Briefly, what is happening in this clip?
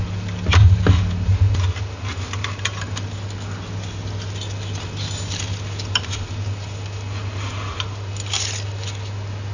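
Clicks and metallic clinks of the dirty metal plates and parts of a 1970s Citizen wall clock movement being taken apart with pliers and gloved hands.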